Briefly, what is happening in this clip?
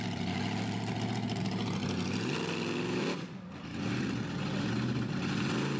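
Monster truck engine running under throttle as the truck drives, revving up and easing off.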